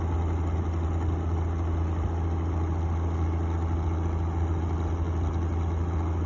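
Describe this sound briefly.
Minneapolis-Moline GB diesel tractor engine running steadily while the tractor drives along, heard from the driver's seat.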